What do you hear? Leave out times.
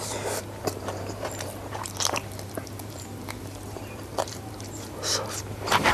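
Close-miked biting, crunching and chewing of a hand-eaten meal of raw vegetables and fried food: a steady run of wet crunches and mouth clicks, with a few louder bites.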